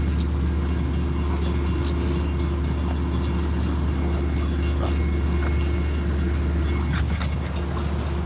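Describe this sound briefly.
Diesel locomotive of a short double-decker commuter train, its engine running with a steady low drone.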